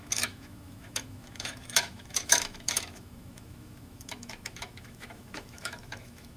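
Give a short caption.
Small metal hardware and hand tools clicking and clinking against a scooter's metal rear rack while the trunk base is bolted on with nuts and washers: irregular sharp clicks, some in quick clusters.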